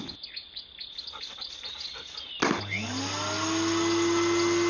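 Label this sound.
handheld vacuum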